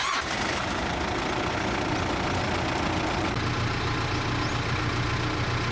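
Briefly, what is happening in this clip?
A Hyundai Galloper SUV's door shuts with a thud and a few clicks follow.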